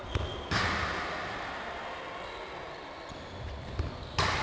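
A handball kicked twice, each time a low thud of the planted foot and then a sharp slap of foot on ball that echoes in the sports hall; the second kick comes about three and a half seconds after the first.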